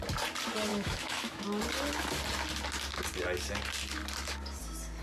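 Plastic packaging crinkling and crackling in quick, irregular bursts as the wrapped pieces of a gingerbread house kit are handled and unwrapped.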